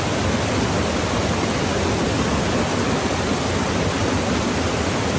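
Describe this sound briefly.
A waterfall and the rocky stream below it running steadily: an even, unbroken hiss of falling and rushing water.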